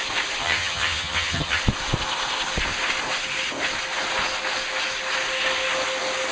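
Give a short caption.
Blow dryer running steadily, a rush of air with a steady whine, blowing over a wet cocker spaniel's coat.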